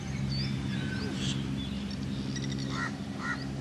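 Birds calling, short high chirps with a few lower nasal calls near the end, over a steady low hum. The sound cuts off abruptly at the end.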